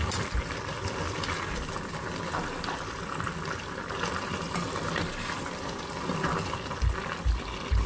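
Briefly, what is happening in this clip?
Pork kaldereta stew simmering in a nonstick pan, with a steady bubbling hiss.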